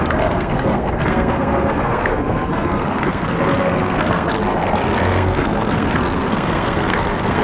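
Steady wind and road noise from a scooter riding at cruising speed, with its engine running evenly underneath and a faint tick about once a second.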